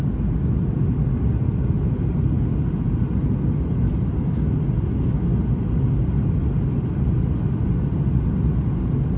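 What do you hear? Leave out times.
Steady low roar of a Boeing 737 MAX 9 airliner, its engines and airflow heard from inside the cabin, even and unbroken throughout.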